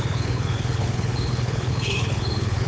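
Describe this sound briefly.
Motorbike engine running steadily with a low hum, heard from on the moving bike, with street traffic around.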